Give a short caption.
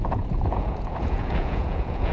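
Strong wind buffeting the microphone over the steady rush of choppy sea waves around a kayak.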